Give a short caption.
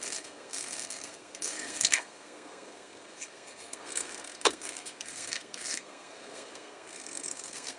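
A box-cutter blade scraping green oil residue off a bronze lathe spindle bearing, in short irregular strokes.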